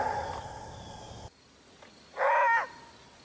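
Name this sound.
maned wolf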